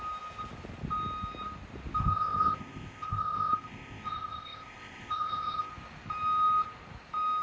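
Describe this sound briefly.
Backup alarm of a CAT 730 articulated dump truck beeping steadily at an even pace over the rumble of its diesel engine, the truck backing up to be loaded.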